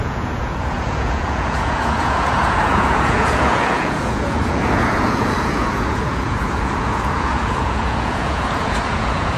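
City street traffic: a steady hum of passing cars, with one vehicle going by more loudly about two and a half to four and a half seconds in.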